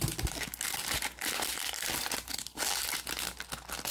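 Plastic wrapper of a trading-card cello pack crinkling as it is handled and torn open: a dense run of short, irregular crackles.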